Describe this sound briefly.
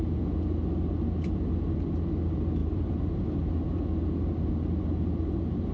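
Steady cabin noise of a Boeing 737-700 in flight, heard from a window seat over the wing: its CFM56-7B turbofan engines and the airflow make an even, low drone.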